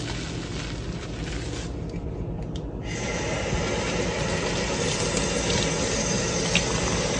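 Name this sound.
sink tap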